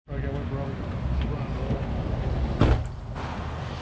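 Street ambience beside a busy road: a steady low rumble of traffic with faint men's voices, and a brief loud rush just before three seconds.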